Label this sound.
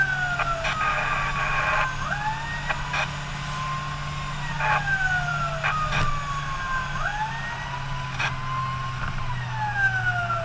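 siren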